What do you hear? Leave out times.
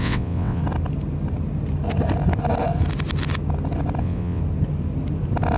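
Plastic Lego bricks and plates being handled and pressed together: faint scattered clicks and scrapes in a few short clusters.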